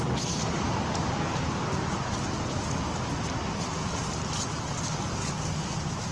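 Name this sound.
background noise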